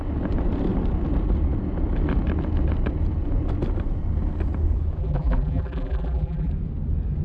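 Riding on an Okai ES400A electric scooter: a steady rumble of wind on the microphone and rolling noise, with frequent irregular sharp clicks and rattles.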